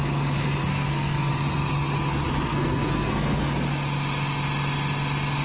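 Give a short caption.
Heavy diesel engines running steadily with a low drone: a loaded Tata tractor-trailer crawling through deep mud while a backhoe loader pushes at the trailer's rear.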